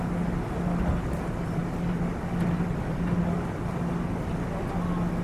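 Idling diesel engine of a stopped passenger train: a steady low rumble with a droning tone that swells and fades every second or so.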